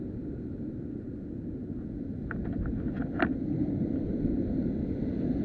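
Sea surf breaking and washing against the rocks below, mixed with wind buffeting the microphone as a steady low rumble. There are a few brief clicks about two and a half to three and a half seconds in.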